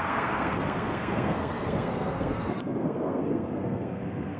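Jet airliner engines running on a Boeing 747 freighter, a steady engine noise with a thin high whine over it. About three seconds in the sound cuts abruptly to a quieter, lower jet engine noise from a Boeing 757 freighter.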